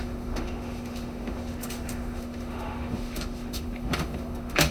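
Puppies lapping soft mush from a metal bowl: faint, scattered small clicks over a steady low hum, with one sharper knock near the end.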